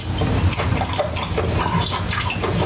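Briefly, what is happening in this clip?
Pork steak sizzling steadily on an electric grill, with close-miked eating sounds and a metal spoon stirring and scraping through thick lomi noodle soup in a metal pan.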